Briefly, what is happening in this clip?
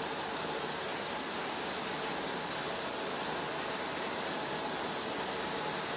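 Jet airliner engines running steadily: a broad, even rush with a constant high whine over it, neither rising nor fading.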